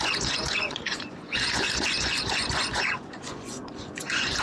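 Water splashing and lapping in irregular crackling spells, three of them with short lulls between.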